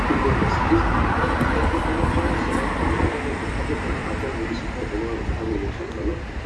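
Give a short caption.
Outdoor city background.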